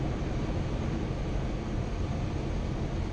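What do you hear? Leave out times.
Cessna 177 Cardinal's piston engine and propeller, heard from inside the cabin on short final and touchdown.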